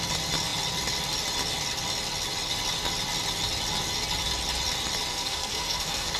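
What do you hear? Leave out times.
DBL 3000 on-car brake disc lathe resurfacing a brake rotor on the car's hub, its cutting tools skimming the spinning disc with a steady, high-pitched scraping hiss over a faint motor whine.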